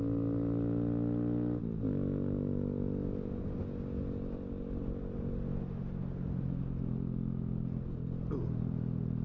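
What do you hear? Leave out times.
Honda Grom's single-cylinder engine running under way.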